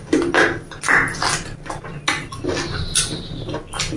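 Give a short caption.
Close-miked eating: chewing and lip-smacking of mouthfuls of rice and curry eaten by hand, an irregular run of wet clicks and smacks.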